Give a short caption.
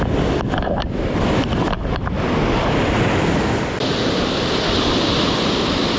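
Steady rush of heavy surf breaking and washing on the shore under a winter storm swell, with wind buffeting the microphone.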